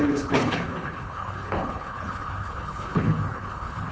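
A few dull knocks spread over a few seconds, with a man's voice briefly at the start, over a steady room hum.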